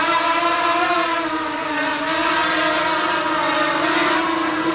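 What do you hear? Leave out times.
Flying 3D X6 quadcopter's motors and propellers whining in flight, several tones rising and falling together as the throttle changes.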